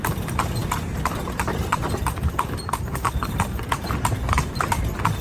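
A carriage horse's hooves clip-clopping on the road at an even pace, about three to four strikes a second, as it pulls a calèche, over a steady low rumble.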